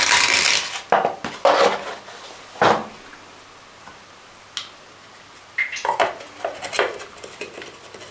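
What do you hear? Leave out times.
Eggshells being handled and dropped into the plastic bowl of an electric coffee grinder: irregular bursts of crackling and light clinking, shell against shell and plastic, with short pauses between.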